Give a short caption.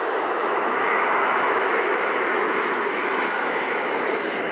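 Boeing 737-800's CFM56-7B turbofan engines on final approach, passing low overhead.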